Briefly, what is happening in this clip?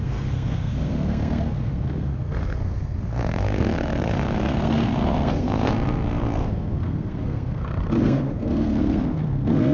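Motocross dirt bike engine on board, revving hard and backing off over and over as the bike is ridden over the track's jumps and berms, its pitch climbing and falling, with wind rushing over the microphone.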